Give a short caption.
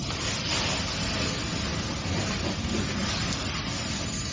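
Fire hose water spraying onto a burning pickup truck: a steady, loud rushing hiss of spray and steam over a low steady rumble.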